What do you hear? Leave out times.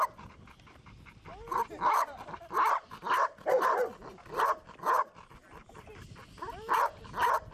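Young Doberman barking repeatedly in quick runs of short barks with brief pauses between them. It is the dog being worked up by a helper during bite training.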